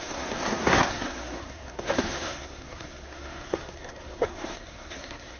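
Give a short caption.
Hands rummaging through rubbish in a dumpster.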